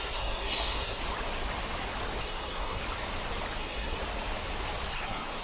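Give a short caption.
Small birds chirping in several bouts of quick high calls, over a steady background hiss.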